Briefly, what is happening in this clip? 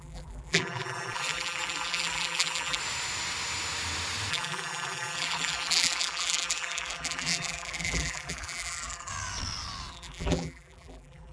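Skil circular saw starting up and cutting through a pine board, a high steady whine under the cutting noise.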